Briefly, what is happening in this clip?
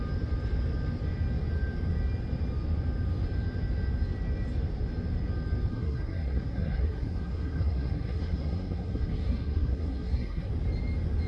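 Steady low rumble of a ship's running machinery, even in level throughout, with faint thin tones above it.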